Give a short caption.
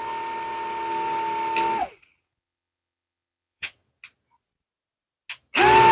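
Small propeller motors of a caged LED flying-ball toy, held in the hand, running with a steady high whine.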